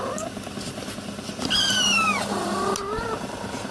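A cat meows once, a single call falling in pitch, about two seconds in. Two sharp clicks follow about a second apart near the end.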